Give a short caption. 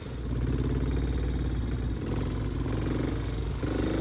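1971 Honda Scrambler 350's air-cooled parallel-twin engine running as the motorcycle is ridden, its note rising and falling several times with the throttle.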